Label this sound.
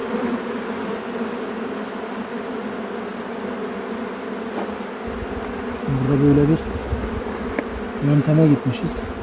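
bee smoker, honeybees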